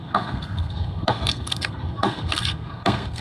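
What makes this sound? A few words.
hoe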